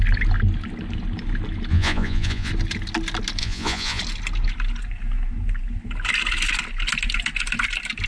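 Water splashing and sloshing with many quick clicks and knocks as speared fish are handled into a floating plastic catch box. The clicks come thickest near the end.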